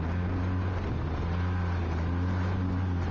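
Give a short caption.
Arctic Cat 1100 Turbo snowmobile's turbocharged three-cylinder four-stroke engine running at speed through an MBRP exhaust.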